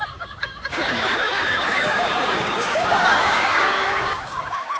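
Laughter from a group of people, many voices overlapping, dying down near the end.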